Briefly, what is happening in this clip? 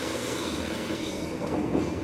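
Two-roll rubber mill running while a rubber compound is worked on its rolls.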